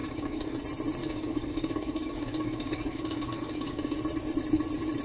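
Steady low hum, with a faint light tap near the end.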